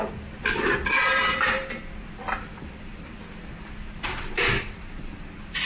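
The printhead carriage cover of a UV flatbed printer being lifted off and handled: a few light knocks, then a louder scraping clatter about a half to one and a half seconds in, and another knock near the end.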